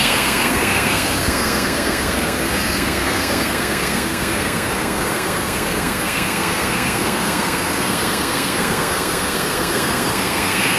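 A waterfall and mountain stream rushing steadily over rock into a pool.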